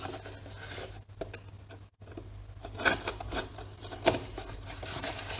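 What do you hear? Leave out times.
A small cardboard box being handled and worked at close to the microphone: irregular scraping, tapping and rustling of cardboard and tape.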